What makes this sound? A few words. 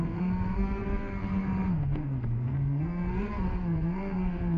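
RC boat engine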